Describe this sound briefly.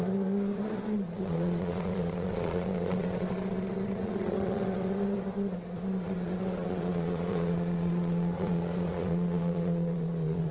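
Car engine heard from inside the cabin.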